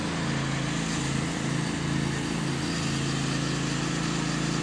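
Riding lawn mower engine running hard while racing on a dirt track, its pitch dipping briefly a few times.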